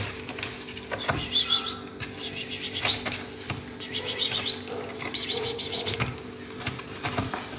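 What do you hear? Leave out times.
Kittens scrambling and clawing at the sides of a cardboard box, giving a run of short scratches and scrapes, with a few brief high-pitched chirps mixed in.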